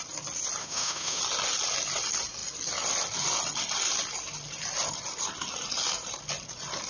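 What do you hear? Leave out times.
Pandan leaves rustling and crinkling as plastic-gloved hands handle and shift them on a plastic cutting board.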